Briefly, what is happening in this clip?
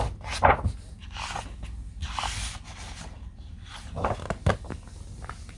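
Pages of a hardcover picture book being turned and handled: soft paper rustles with a few sharper taps.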